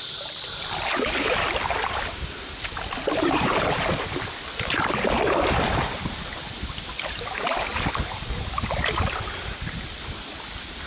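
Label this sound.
kayak paddle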